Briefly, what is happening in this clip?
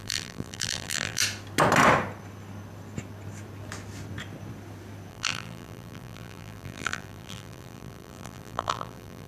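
Plastic parts of a pull-cord onion chopper's lid mechanism clicking and tapping as they are taken apart by hand with a screwdriver.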